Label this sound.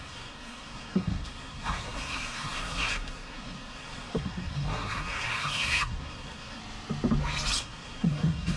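hand plane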